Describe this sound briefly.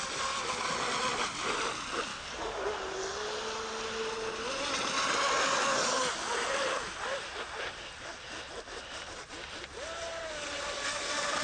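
A Pro Boat Miss Geico RC racing boat's motor running on the water, its pitch rising and falling with the throttle, over water rush and wind noise.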